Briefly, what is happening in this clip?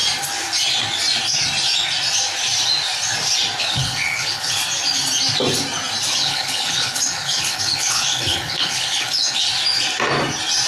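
Wooden rolling pin rolling paratha dough on a wooden board, with a few sharp knocks of the pin and board.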